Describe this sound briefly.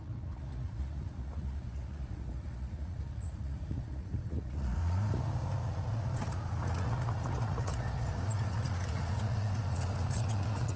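Komatsu crawler bulldozer's diesel engine running at low revs.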